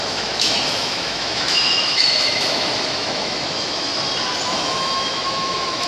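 Triple-expansion steam engine running: a steady, loud mechanical noise with faint clicks and brief thin whines, one of which comes in about four seconds in and holds for a couple of seconds.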